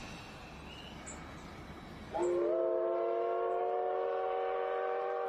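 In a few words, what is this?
train whistle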